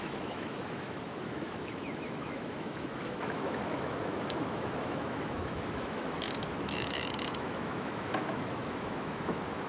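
Steady background hiss of the open air, with a brief crinkling, scraping burst about six and a half seconds in.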